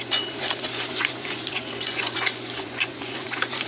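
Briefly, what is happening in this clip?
Scattered light clicks and taps of plates and tableware as food is handled at a meal, over a faint steady low hum.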